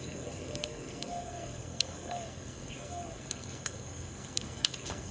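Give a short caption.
Sharp, irregularly spaced clicks of a Honda XR250 Motard's front fork adjuster being turned clockwise with a screwdriver toward its seated position. Behind them runs a steady high insect drone.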